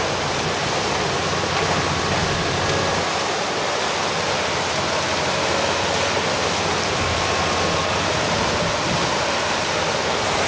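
Floodwater in a swollen river rushing and churning past the bank, a steady, unbroken rushing noise.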